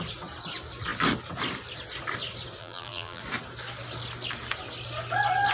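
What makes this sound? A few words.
rooster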